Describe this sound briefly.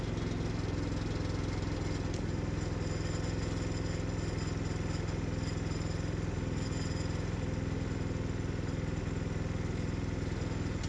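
Portable bandsaw sawmill running steadily under load, its small gasoline engine driving the band blade through a small cherry log along its length.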